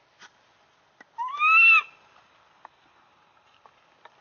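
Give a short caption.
Baby macaque crying with high coo calls that rise and fall in pitch.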